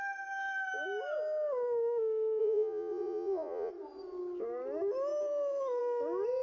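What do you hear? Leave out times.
A pack of wolves howling: several long howls overlap, each gliding up and down in pitch.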